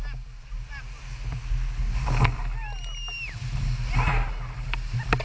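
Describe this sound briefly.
Large whitewater rapid pounding around an oar raft, a heavy low rumble of rushing water with waves splashing over the boat. People shout several times over the noise.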